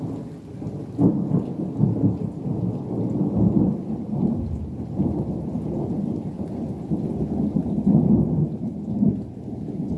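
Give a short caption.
A long peal of thunder.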